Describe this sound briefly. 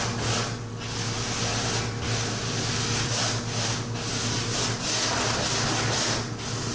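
Paintbrush brushing paint onto a drywall wall while cutting in along the edges: an irregular run of short swishing strokes.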